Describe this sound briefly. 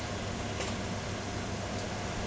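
Steady drone of airport ramp machinery, such as an airliner's auxiliary power unit or a ground power or air-conditioning unit, with a low hum and a thin, steady whine.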